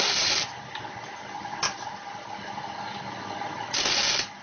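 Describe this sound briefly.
Stick (arc) welder tack-welding a steel tab onto a steel plate.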